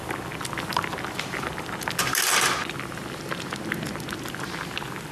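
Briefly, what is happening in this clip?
A pot of curry bubbling at a simmer.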